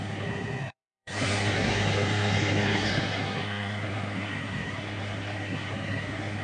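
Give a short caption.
Semi truck's engine idling with a steady low drone, heard from inside the cab.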